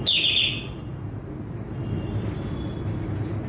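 A bird chirping: one loud, short, high chirp about half a second in, with fainter calls before and after it.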